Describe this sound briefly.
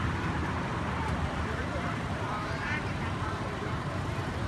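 Busy street traffic, mostly motorbikes and cars running past, mixed with the chatter of a crowd of people, a steady din throughout.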